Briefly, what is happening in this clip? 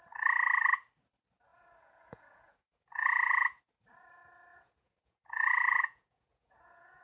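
Gray treefrogs giving their mating calls.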